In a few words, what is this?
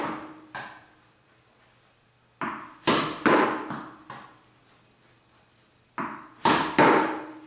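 tennis racket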